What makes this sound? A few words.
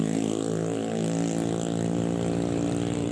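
engine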